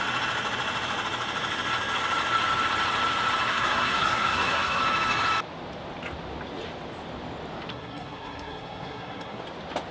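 A machine runs with a steady, loud whine of several high tones over a rushing hiss, then cuts off abruptly about five and a half seconds in. After that there is a quieter low hum with a few light clicks.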